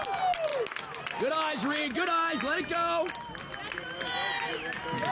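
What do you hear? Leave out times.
Voices around a soccer field: spectators and players calling out and chatting, no words clear.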